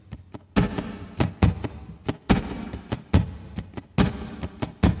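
Hand taps and knocks on the body of an acoustic guitar, played as a percussion beat: a heavier low knock about every second and a half or so, with lighter taps between, starting just under a second in.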